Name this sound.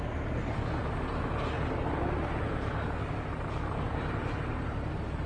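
engine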